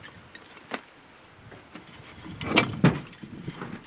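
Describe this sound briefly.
Climbing tree stand and backpack being handled and set down on a rack: a few scattered knocks and rattles.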